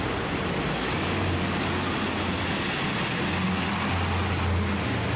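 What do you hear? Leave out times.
Heavy diesel trucks passing on a wet road: a steady hiss of tyres through water over a low engine drone that swells and fades as each vehicle goes by.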